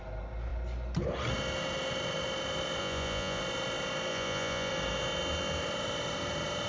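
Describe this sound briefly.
Kwik-Way 797 flywheel grinder, on 230-volt single-phase power, switched on with a click.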